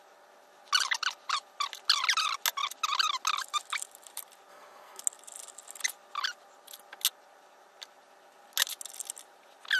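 Wire strippers squeaking and clicking as insulation is stripped off a red 12-gauge wire. A run of squeaks lasts about three seconds starting half a second in, and more squeaks come near the end, with scattered clicks between.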